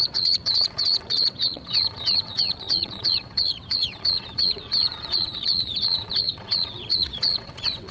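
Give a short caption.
Newly hatched ducklings peeping.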